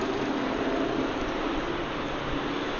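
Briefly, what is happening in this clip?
Steady road traffic on a busy city street.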